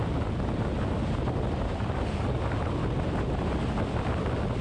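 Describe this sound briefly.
Heavy wind buffeting on the microphone over a steady low drone from a car, with no revving heard.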